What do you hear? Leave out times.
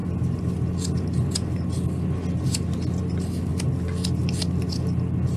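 Carving knife making short paring cuts into a small basswood ball: a series of crisp little slicing scrapes and ticks, irregularly spaced, over a steady low hum.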